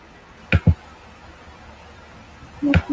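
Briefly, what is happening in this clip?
Typing and clicking on a computer keyboard in short bursts, with pauses between them.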